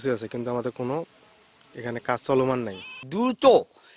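A man speaking in Bengali, in two stretches of talk with a short pause between them.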